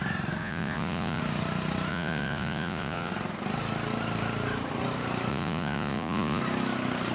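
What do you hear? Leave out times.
Small engine of a motorized rail trolley running steadily, with the trolley rattling along the rails and a few sharp clicks.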